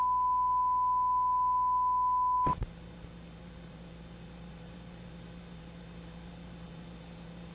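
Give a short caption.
A broadcast test tone.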